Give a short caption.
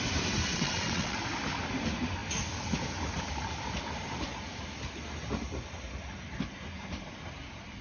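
Red South West Trains electric multiple unit running along the platform.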